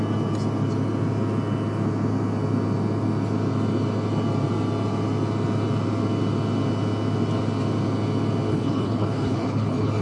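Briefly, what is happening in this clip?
Cabin noise of a Bombardier CRJ-1000 climbing after take-off, heard beside its rear-mounted General Electric CF34 turbofan engines: a steady roar with a strong low hum and many steady whining tones.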